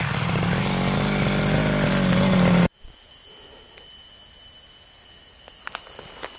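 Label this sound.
brush cutter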